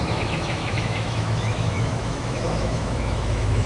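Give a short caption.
Evening garden ambience: birds, blackbirds among them, calling and chirping on and off over a steady low rumble of distant traffic.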